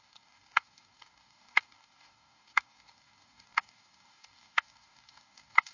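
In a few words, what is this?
clock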